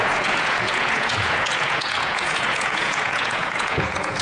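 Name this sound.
applause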